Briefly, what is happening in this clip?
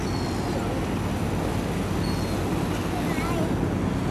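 Steady low engine hum of a small passenger boat idling at a pier, under indistinct voices and general harbour noise.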